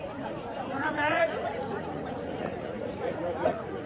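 Baseball spectators and players chattering and calling out, several indistinct voices overlapping. A higher voice calls out loudly about a second in, and there is a short sharp knock near the end.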